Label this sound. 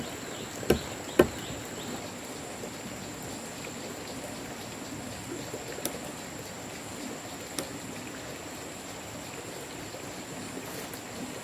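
knife tapping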